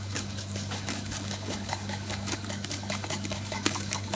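Wort at a rolling boil in a stainless steel brew pot, a dense irregular crackle of popping bubbles over a steady low hum.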